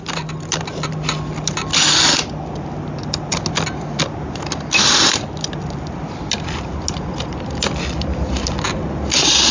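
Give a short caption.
Ratchet wrench with a socket extension clicking in several short bursts while backing out the bolts of a Honda Ruckus scooter's kickstart cover, with scattered small metal clicks and knocks of tools and parts between the bursts.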